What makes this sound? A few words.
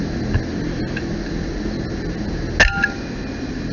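air rifle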